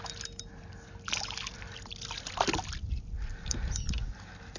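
Water splashing and sloshing at the side of a kayak as a small hooked tailor is played in, with scattered light clicks and knocks.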